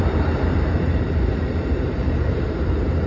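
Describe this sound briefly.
Amtrak Cardinal passenger train rolling slowly through the station: a steady low rumble with no distinct knocks or horn.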